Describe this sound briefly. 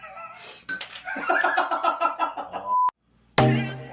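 A sharp pop as a glass beer bottle's crown cap is levered off with a chopstick.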